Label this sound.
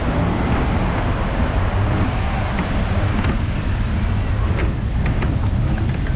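wind noise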